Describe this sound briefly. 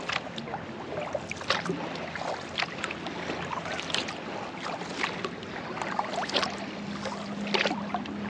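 Kayak paddle strokes, with irregular splashes and water dripping off the blades.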